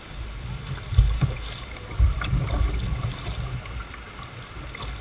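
Water slapping and gurgling against the hull of a Jackson Coosa kayak as it is paddled, loudest from about one to three seconds in, with a few light knocks and splashes.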